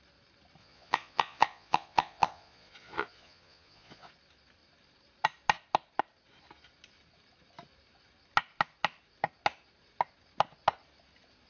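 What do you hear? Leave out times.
Bamboo tubes knocking sharply as they are tapped and set into place.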